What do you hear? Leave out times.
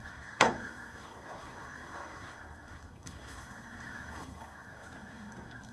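Thick tomato sauce simmering faintly and being stirred with a spoon in a nonstick frying pan, a soft wet scraping and bubbling.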